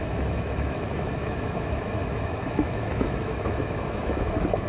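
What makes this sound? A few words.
street ambience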